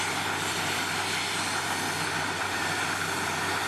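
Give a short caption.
Truck-mounted borewell drilling rig running steadily, its engine and air compressor making a loud constant drone.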